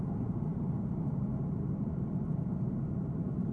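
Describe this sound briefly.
Steady, low-pitched cabin noise of an Airbus A330-900 airliner in cruise: the even rush of airflow and its Rolls-Royce Trent 7000 engines, heard from a window seat.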